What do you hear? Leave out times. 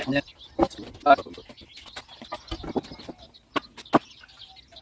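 Handheld circular saw ripping a length of timber lengthwise.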